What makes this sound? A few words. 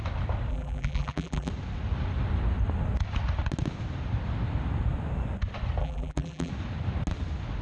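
fireworks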